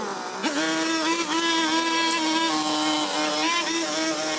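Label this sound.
brush cutter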